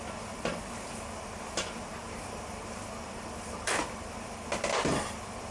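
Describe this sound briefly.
A few scattered knocks and clatters over a quiet room background, as shredded cabbage is tipped and scraped from a plastic chopping board into a stainless steel colander.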